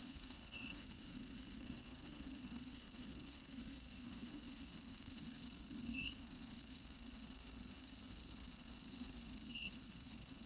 Seliste crickets and birds
evening crickets and bird sounds
Pärnumaa, Estonia, July 2010